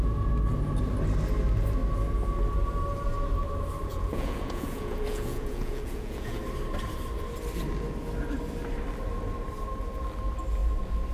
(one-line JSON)
{"title": "Dijon, France - Dijon cathedral", "date": "2017-07-29 11:30:00", "description": "Waiting in the Dijon cathedral, while a group of chinese tourists quickly visit the nave.", "latitude": "47.32", "longitude": "5.03", "altitude": "249", "timezone": "Europe/Paris"}